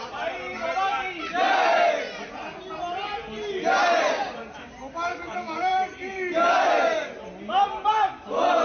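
A group of young men shouting together in loud, repeated calls, five or six shouts about two seconds apart, while a Govinda team holds a human pyramid.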